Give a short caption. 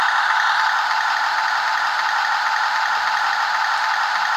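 Toy RC Tiger tank's built-in sound unit playing a steady, thin engine-running effect through its tiny speaker, with no bass.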